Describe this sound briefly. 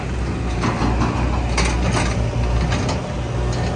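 JCB 3DX backhoe loader's diesel engine running steadily as the machine digs and loads mud.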